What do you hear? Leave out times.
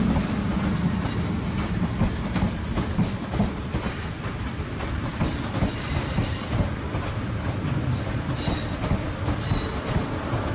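Class 450 Siemens Desiro electric multiple unit running into the platform and slowing almost to a stop.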